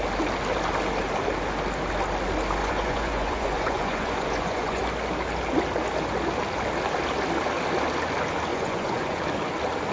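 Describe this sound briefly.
Shallow forest stream running over rocks and a stony bed: a steady, even rush and babble of flowing water.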